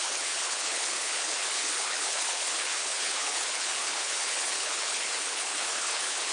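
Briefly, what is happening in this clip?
Falling water, a steady even hiss without breaks.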